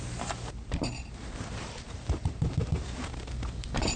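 Soft taps of an oil-paint brush dabbing onto a stretched canvas, one about a second in and a quick run of several between two and three seconds in, over a faint low hum.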